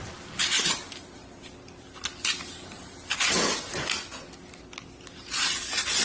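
Cardboard-and-plastic toy blister packaging crinkling and tearing in several short bursts as a capuchin monkey pulls and bites at it.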